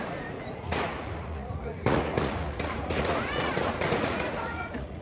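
Firecrackers going off in repeated loud bursts of crackling, with a crowd of voices shouting over them.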